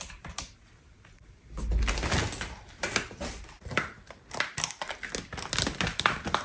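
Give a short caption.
Bengal cat clawing at and climbing a sisal-rope scratching post.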